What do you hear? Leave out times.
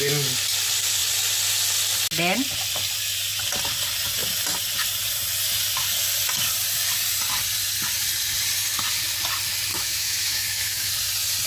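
Pork pieces sizzling as they fry in oil in a nonstick pan, a steady hiss, with occasional sharp clicks of a spatula against the pan as they are stirred.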